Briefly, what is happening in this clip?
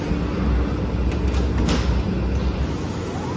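Steady hum and hiss of automated PCB production machinery.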